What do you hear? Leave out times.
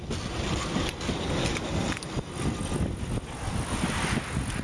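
Narrow-gauge diesel railcar running away into the distance, with a constant loud, low rumbling noise.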